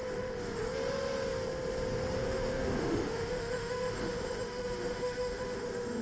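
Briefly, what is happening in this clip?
FPV hexacopter's brushless motors and propellers whining, heard from the craft's onboard camera.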